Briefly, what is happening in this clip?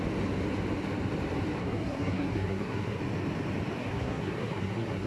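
Yanmar AW70V rice combine harvester running at work, heard up close: its diesel engine and threshing machinery make a loud, steady drone with a low hum under it.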